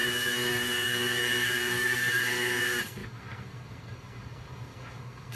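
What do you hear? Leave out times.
Handheld stick blender running steadily with a high whine, mixing soap oils with clays in a plastic bucket.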